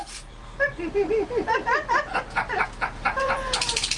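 People laughing and squealing in quick bursts, then near the end a short hiss of silly string sprayed from an aerosol can.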